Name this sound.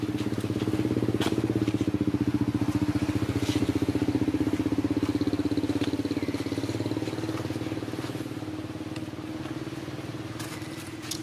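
vehicle engine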